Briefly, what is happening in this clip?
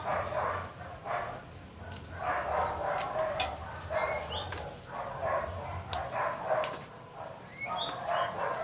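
Spinach leaves being swished and rubbed by hand in a pot of water.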